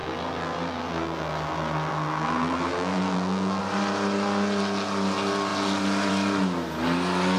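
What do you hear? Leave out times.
Dodge Ram street-class diesel pickup pulling a weight sled at full throttle.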